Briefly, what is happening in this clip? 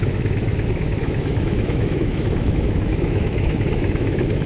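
Class 31 and Class 20 diesel locomotives, English Electric engines, working hard under power (a 'thrash'), heard from the moving train as a steady, loud engine noise.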